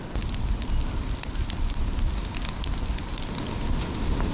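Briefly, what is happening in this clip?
Cooking fire crackling, with many irregular sharp pops over a steady low hiss of burning.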